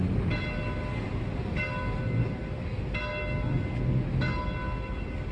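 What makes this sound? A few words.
church bell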